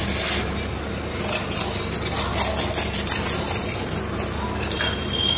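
Scissors snipping through stiff buckram interfacing in a series of faint, short, irregular cuts along a curved line.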